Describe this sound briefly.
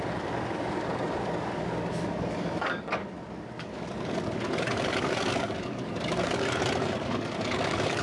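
Class 37 diesel locomotive's English Electric V12 engine drawing closer and growing steadily louder, with a steady high whistle over its running.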